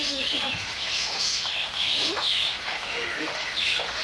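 Birds chirping in dense, repeated high chirps that come in waves about every half second, with a few lower sliding calls near the start and around the middle.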